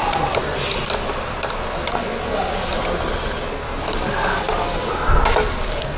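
Scattered clicks and light knocks of a pick tool and hands working the upholstery clips of a car seat back, prying the cover off the metal seat frame, with one loud, sharp snap about five seconds in.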